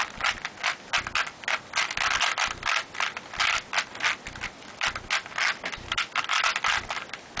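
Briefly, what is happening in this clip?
3x3 Rubik's cube being turned fast in a speedsolve: the plastic layers clack as they snap round. A few scattered clicks come first.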